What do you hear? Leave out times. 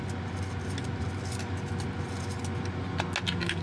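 Small items and packaging handled by hand, giving clusters of light clicks and crinkles in a few bursts, over a steady low hum.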